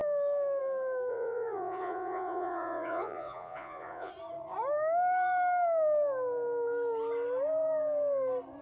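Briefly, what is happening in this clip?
Pit bull-type dog howling.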